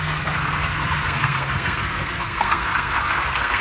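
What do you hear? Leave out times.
WashTec SoftCare² rollover car wash gantry at work.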